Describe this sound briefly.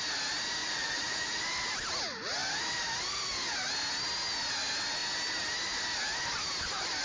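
FPV drone's brushless motors and propellers whining at high pitch, the pitch wavering up and down with the throttle.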